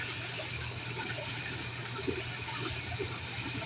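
Water running steadily into a small fish pond: a constant splashing hiss with small bubbling plops scattered through it.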